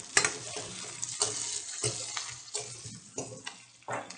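Sambar onions (shallots) sizzling in hot oil in a kadai as they are sautéed, stirred with a metal ladle that scrapes and knocks against the pan at irregular moments. The sizzle and stirring die away near the end.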